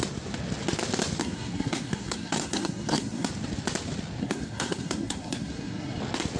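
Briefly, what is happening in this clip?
Fireworks display: a rapid barrage of aerial shells bursting and cracking in quick succession.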